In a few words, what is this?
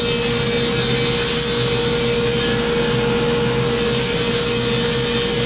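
table saw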